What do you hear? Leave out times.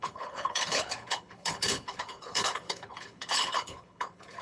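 Dishes and utensils clattering in a wire dish rack as they are rummaged through.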